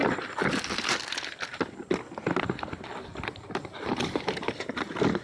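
Clear plastic wrapping crinkling and crackling as it is handled and pulled about, in irregular snaps, with a louder snap near the end.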